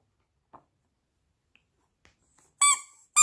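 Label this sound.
squeaky toy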